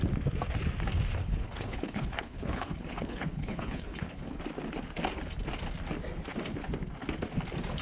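Mountain bike rattling and clattering down a rocky descent, heard from the rider's GoPro: a rapid, irregular run of sharp knocks and clicks from the bike and tyres over rough ground, over a low rumble.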